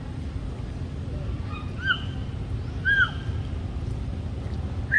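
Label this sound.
macaque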